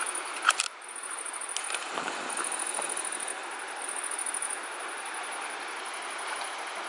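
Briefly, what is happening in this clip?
Steady rush of water draining through a reservoir spillway.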